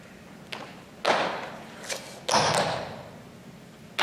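A dancer's feet stamping and landing on a wooden stage floor: three loud thuds, the first about a second in, then near the middle and near the end, each ringing briefly in the hall, with a few lighter taps between.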